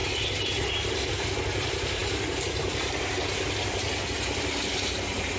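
Steady outdoor hum with an even hiss over it, unchanging and with no distinct events.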